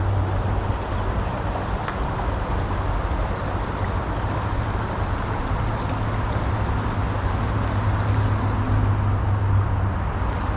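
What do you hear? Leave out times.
Steady rush of flowing stream water, with a constant low rumble beneath it.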